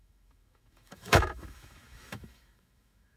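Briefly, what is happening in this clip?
Handling noise from someone shifting about inside a pickup's cab with a hand-held camera.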